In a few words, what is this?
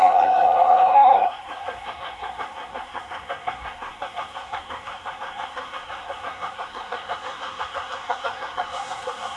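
steam locomotive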